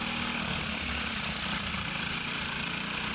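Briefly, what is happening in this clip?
Briggs & Stratton LO206 single-cylinder four-stroke kart engine heard from on board at racing speed. It rises in pitch under acceleration and drops back off the throttle for the corners several times, over a steady rush of noise.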